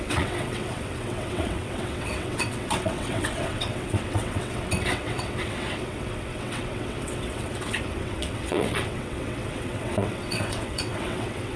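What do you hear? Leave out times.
Wire whisk clinking against a ceramic bowl while mixing batter, in scattered light clicks.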